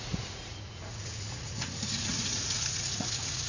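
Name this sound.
roasting turkey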